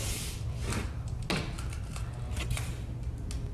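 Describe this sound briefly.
Handling noise at a panel table with a microphone: scattered knocks, taps and rustles over a steady low electrical hum.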